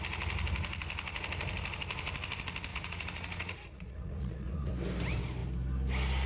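Impact wrench hammering in a fast, even rattle on the top nut of a coilover shock, stopping abruptly about three and a half seconds in. A low steady hum and a short hiss follow near the end.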